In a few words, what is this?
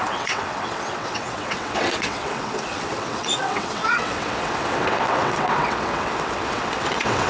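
mallet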